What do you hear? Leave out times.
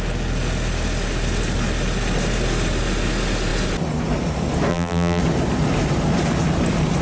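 Train horn sounded from the driver's cab, a chord of several steady tones.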